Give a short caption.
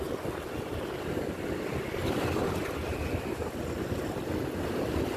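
Wind rushing over the microphone and road traffic heard from a moving vehicle.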